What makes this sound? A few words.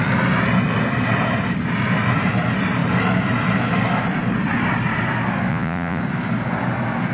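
blower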